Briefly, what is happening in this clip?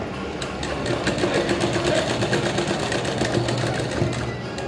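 Sewing machine stitching through layered cloth ruffles.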